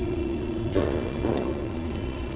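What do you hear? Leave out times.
A steady machine hum, one constant tone over a low rumble.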